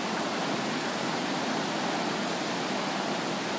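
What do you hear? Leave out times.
Ocean surf, small waves breaking and washing up the shore: a steady rushing hiss that swells slightly a few times.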